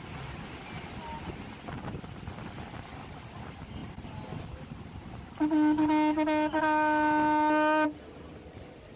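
Conch shell horn blown in one long, loud, steady note, starting about five and a half seconds in and cutting off sharply after about two and a half seconds. Before it, wind and the rush of the boat's wash.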